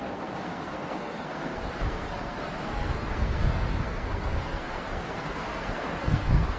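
River water rushing steadily over stones, with wind buffeting the microphone in low gusts from about halfway on.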